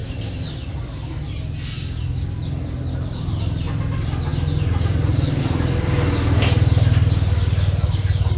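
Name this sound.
chicken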